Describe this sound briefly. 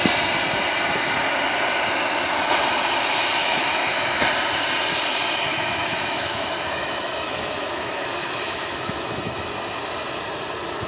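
Jet airliner's engines running on the runway, a steady rushing whine that slowly fades.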